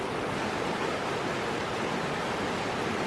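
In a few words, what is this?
stream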